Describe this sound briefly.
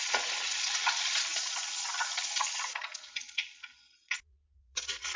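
Oil sizzling and crackling with many small pops around ramen- and potato-coated corn dogs deep-frying.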